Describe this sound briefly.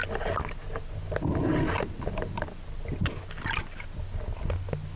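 Muffled underwater sloshing and gurgling with scattered clicks and knocks as a band-powered speargun is reloaded.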